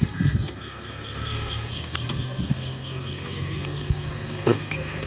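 Insects trilling steadily at a high pitch, with a faint run of quick, evenly spaced chirps in the middle. A single knock sounds near the end.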